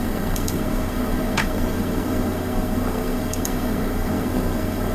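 A few computer mouse clicks: two quick pairs and a single click in between, over a steady low hum.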